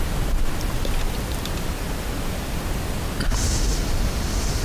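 A few faint computer mouse clicks over the steady hiss of a desk microphone, with a short soft hiss about three and a half seconds in.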